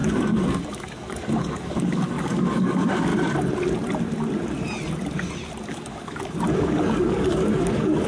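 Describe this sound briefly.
Shallow stream running and trickling over rocks, with the whine of an RGT 86100 RC rock crawler's small electric motor rising and falling under throttle as it climbs through the water.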